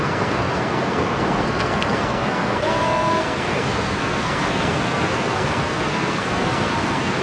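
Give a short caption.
Steady rush of river water spilling over a weir and tumbling around rocks in shallow rapids.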